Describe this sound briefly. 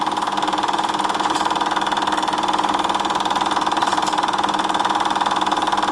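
Super 8 film projector running.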